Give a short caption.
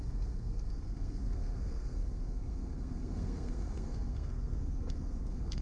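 Porsche at speed on a race track, heard from inside the cabin: a steady low rumble of engine, tyres and wind.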